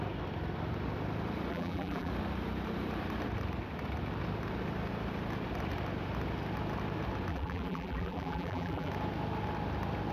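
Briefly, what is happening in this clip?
Steady low engine drone of motor traffic.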